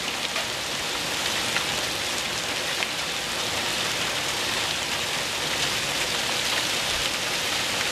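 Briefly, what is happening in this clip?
Heavy rain mixed with small hail pouring down steadily: a dense, even hiss with a few faint ticks.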